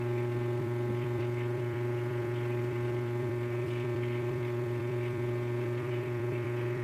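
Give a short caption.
Steady electrical hum, a low drone with a stack of higher overtones above it, with a few faint small clicks.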